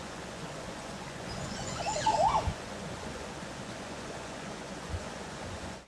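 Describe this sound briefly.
Steady rush of a shallow stream flowing.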